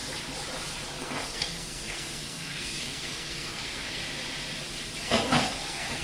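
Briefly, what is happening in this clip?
Steady background hiss with faint rustling of plastic food gloves as hands pick through grated cheese.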